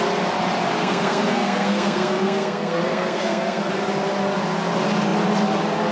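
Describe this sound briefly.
Several race car engines running together at speed, their pitches rising and falling as the cars lap an oval track.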